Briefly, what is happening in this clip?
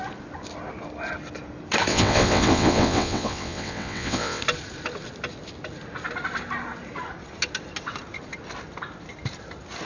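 Wild turkey gobblers at close range: soft, scattered short calls.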